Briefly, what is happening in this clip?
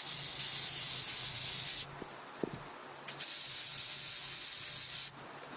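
AC TIG welding arc on 0.063" 3003 aluminum sheet.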